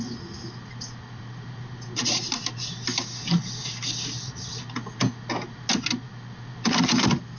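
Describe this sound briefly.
A steady low hum throughout.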